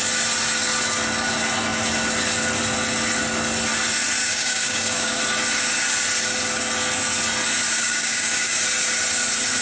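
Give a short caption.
Echidna D4HS-W excavator-mounted hydraulic diamond saw, with a 1.4 m water-cooled blade, cutting through the steel reinforcement of a pre-stressed concrete panel. It makes a steady, even grinding with a constant hum underneath.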